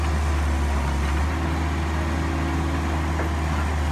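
Kobelco SK135SR excavator's diesel engine idling steadily, a constant low hum.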